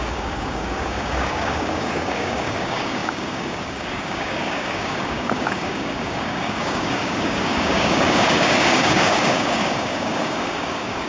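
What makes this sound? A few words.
ocean waves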